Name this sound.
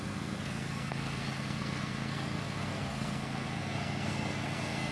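lawn mower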